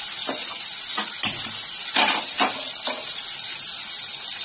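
Steady high sizzle of rui fish pieces shallow-frying in a little oil, with a few short sharp ticks in the first half.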